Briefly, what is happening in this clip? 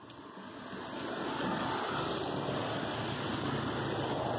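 Road traffic passing close.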